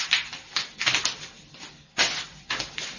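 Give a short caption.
Sheets of glossy wrapping paper crinkling and rustling as they are gathered and pleated by hand, with irregular sharp crackles.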